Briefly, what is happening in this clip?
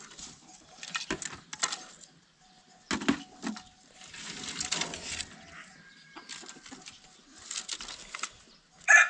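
Rooster crowing.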